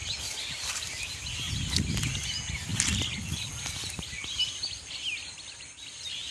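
Outdoor ambience: scattered faint bird chirps over a low rumble on the microphone, which swells about one and a half seconds in.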